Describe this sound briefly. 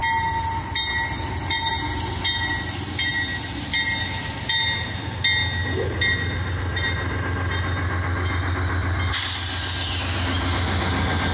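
Amtrak passenger train rolling past.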